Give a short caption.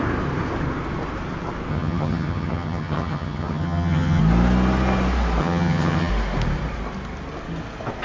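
A motor vehicle's engine running close by.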